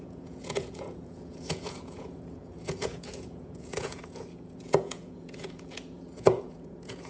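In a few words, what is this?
knife chopping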